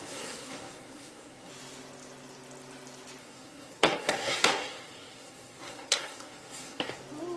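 A baked cheese-topped casserole just out of the oven, sizzling faintly in its dish. The hot baking dish and oven clatter loudly about three and a half seconds in, with a couple of single knocks later.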